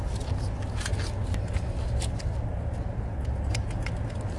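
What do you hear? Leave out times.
A steady low rumble with a few sharp clicks and light scraping of plastic wiring connectors and cable being handled and plugged together.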